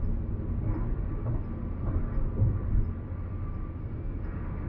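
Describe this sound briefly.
Road and engine noise inside a car's cabin at highway speed: a steady low rumble.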